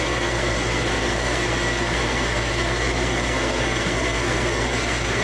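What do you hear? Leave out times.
A steady, unchanging hum and hiss with a few held tones underneath, and no separate events.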